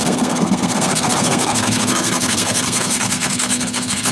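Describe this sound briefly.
Sandpaper rubbed by hand along the edges of a slatted wooden roof.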